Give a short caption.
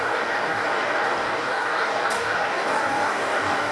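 Metal lathe running steadily, its geared headstock whining, while a cutting tool works in the bore of the spinning metal workpiece.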